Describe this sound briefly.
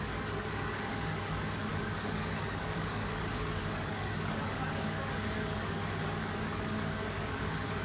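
Steady mechanical drone of bakery machinery, a constant low hum with a noisy wash over it that doesn't change.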